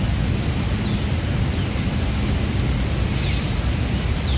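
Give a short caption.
Steady low rumble of outdoor background noise.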